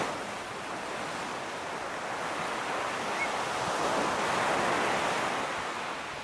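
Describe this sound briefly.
Ocean surf breaking on a sandy shore.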